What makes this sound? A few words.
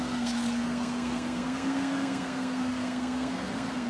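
garbage truck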